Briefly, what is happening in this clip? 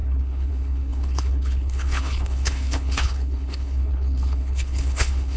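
Pages of a thick paper booklet being turned and handled.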